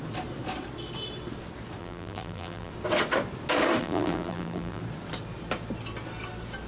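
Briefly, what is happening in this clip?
Clicks and knocks of plastic and metal pedestal-fan parts being handled as the blade and guard are worked loose. The knocks are scattered.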